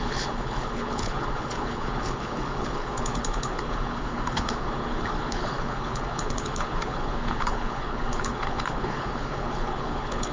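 Typing on a computer keyboard: irregular keystrokes with a few quick runs of keys.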